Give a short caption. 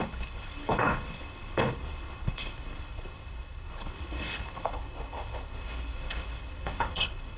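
Small wooden blocks knocking as they are set down on hard shop surfaces.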